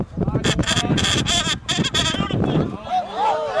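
Loud wordless shouting and yelling from players and sideline spectators close to the microphone, in a rough, jumbled burst for the first three seconds, then drawn-out rising-and-falling calls near the end.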